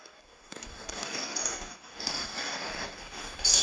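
Sneakers squeaking and feet thudding on a hardwood gym floor as basketball players run a drill, in an echoing hall. There are sharp, high squeaks about one and a half seconds in, again at two and a half seconds, and the loudest near the end.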